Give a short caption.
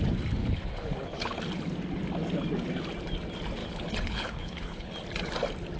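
Wind buffeting the microphone over small waves lapping against shoreline rocks, with a few faint clicks.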